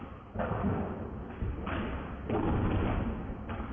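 A few dull thumps, the loudest about two and a half seconds in.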